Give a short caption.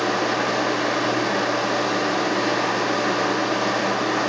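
Steady mechanical whirring noise of running workshop machinery, even and unbroken, with a low hum underneath.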